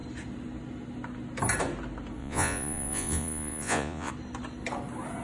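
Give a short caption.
Cidan combi-beam CNC sheet-metal folder working on a roofing profile: a steady hum from the machine with four short bursts of mechanical clatter as the beam moves and bends the sheet, one of them with a thin high whine.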